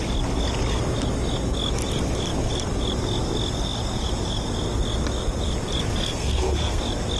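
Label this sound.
insect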